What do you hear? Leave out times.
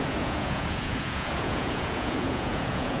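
Middle North Falls, a tall waterfall, pouring onto rocks: a loud, steady rushing roar of falling water.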